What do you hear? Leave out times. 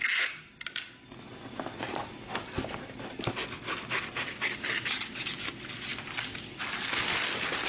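Cardboard shipping box being handled and slid on a countertop, with paper sheets rustling, rubbing and small taps.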